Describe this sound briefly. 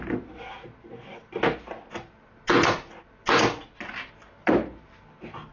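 Pneumatic brad nailer firing several sharp shots into plywood, with lighter knocks and rubbing from wood pieces being handled between them.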